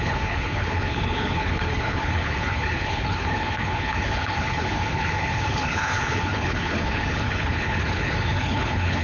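Class S11 diesel multiple unit idling at the platform: a steady low engine hum with a constant thin whine over it and a few faint clicks.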